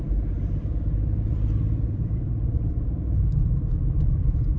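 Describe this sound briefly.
Road noise inside a moving car's cabin.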